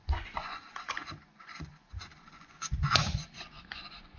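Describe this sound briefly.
Hands handling a heart rate monitor's plastic sensor pod and rubber chest strap: scattered clicks, rubbing and scraping, with a few dull bumps.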